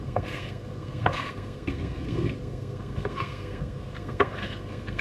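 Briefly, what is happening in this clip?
Kitchen knife knocking on a cutting board in scattered, irregular taps while raw chicken is cut into bite-sized pieces.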